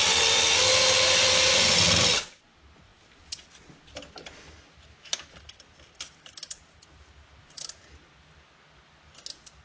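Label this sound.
power drill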